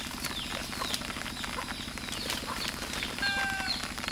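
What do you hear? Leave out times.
Birds chirping: a dense run of high, quick falling chirps with a few longer calls among them.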